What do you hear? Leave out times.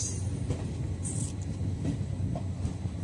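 Indian Railways passenger train running, heard from beside a moving coach: a steady low rumble of wheels on rails with many short clicks over the track.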